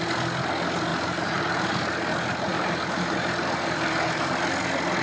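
Mercury outboard motor running steadily at low speed, pushing a small aluminium boat through the water with a constant hum.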